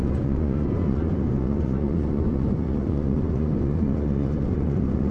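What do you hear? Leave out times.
Steady loud rumble heard inside the cabin of an Airbus A321-200ceo as it rolls out along the runway just after landing: engine and wheel noise while the jet slows.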